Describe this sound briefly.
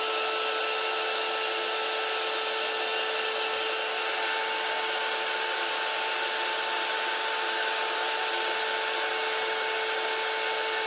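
Parkside PALP 20-Li B2 cordless air pump running steadily, blowing air into an inflatable pool lounger: an even rush of air with a constant fan whine.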